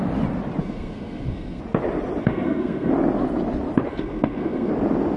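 Aerial firework shells bursting at a distance: sharp bangs in pairs about half a second apart, roughly every two seconds, over a continuous rumble from the display.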